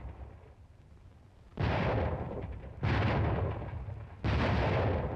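Artillery fire: three loud booms a little over a second apart, each dying away over about a second, with the tail of an earlier boom fading at the start.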